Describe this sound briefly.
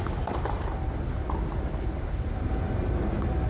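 Tennis ball being hit on a hard court during a rally.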